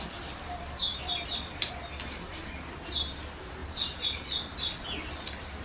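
Birds chirping in the background: short high chirps in little runs every second or so, over a low steady hum, with a few faint clicks.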